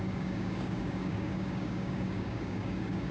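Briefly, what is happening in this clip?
GE90-115B engines of a Boeing 777-300ER idling as the aircraft taxis, heard inside the cabin: a steady low hum with a faint high whine over it.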